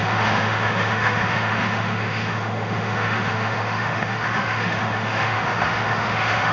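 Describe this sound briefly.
Fendt 926 Favorit tractor's diesel engine pulling steadily under load, over the noise of a Strautmann spreader's upright beaters throwing old silage.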